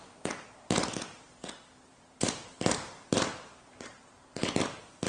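Low-noise garden fireworks shooting coloured stars into the air: a dozen or so sharp pops, unevenly spaced at about two a second and sometimes in quick clusters, each with a short hissing tail.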